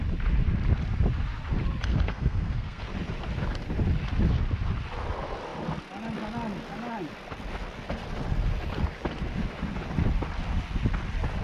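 Wind buffeting the microphone over the rumble and clatter of a mountain bike rolling down a rough dirt trail, with frequent small knocks from the bike over the ground. A voice is briefly heard about six seconds in.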